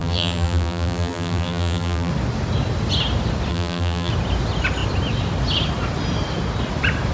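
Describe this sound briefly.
Small birds chirping at intervals, faint, over a low steady rumble.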